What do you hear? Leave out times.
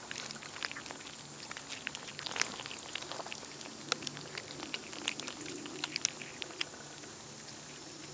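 A cat eating wet canned tuna from a bowl: a steady run of small wet chewing and lapping clicks.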